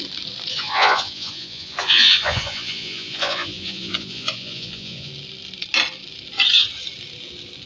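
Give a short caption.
Fried rice sizzling in a hot wok, slowly growing fainter, with a handful of short scrapes and knocks of the spatula against the wok.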